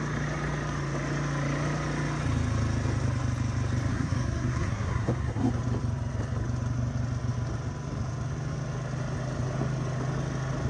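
Quad bike engine running steadily at low riding speed, a little louder from about two seconds in.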